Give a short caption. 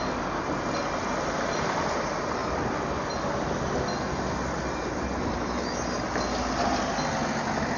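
Level crossing warning sequence: the crossing's old mechanical alarm bells ringing as the amber road light gives way to flashing red, over a loud, steady rumble.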